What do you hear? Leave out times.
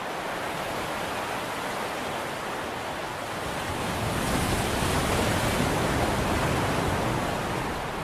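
Steady rushing noise of wind and sea water, without any clear engine tone.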